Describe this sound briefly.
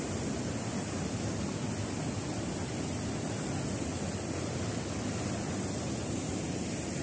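Steady rushing of a waterfall and the river below it, an even hiss.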